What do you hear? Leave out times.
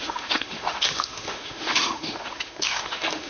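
A man chewing a mouthful of burger patty and rice close to the microphone, with irregular sharp clicks of a knife and fork against the plate.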